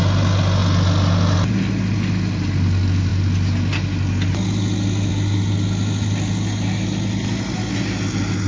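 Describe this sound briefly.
Backhoe loader diesel engines running steadily at a low, even hum.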